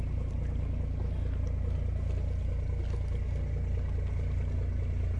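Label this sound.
engine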